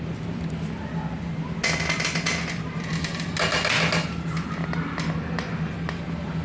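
Ballpoint pen writing on notebook paper: two short bursts of scratching about one and a half and three and a half seconds in, the second louder, over a faint steady low hum.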